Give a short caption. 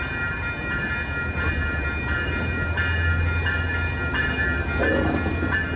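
Siemens Charger SC-44 diesel-electric locomotive of a Coaster commuter train running past along the platform.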